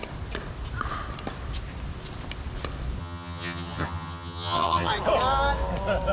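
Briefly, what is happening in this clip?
Pickleball paddles hitting a plastic pickleball in rallies.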